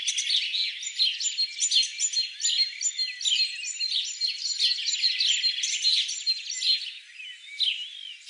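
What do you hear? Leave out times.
Dense chorus of many small songbirds chirping and twittering over one another without pause. The sound is thin and high, with nothing in the low range.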